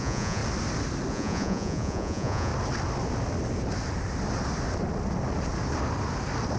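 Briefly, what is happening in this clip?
Rush of freefall airflow blasting over a skydiver's helmet-mounted camera microphone: loud, steady wind noise with a hissing top.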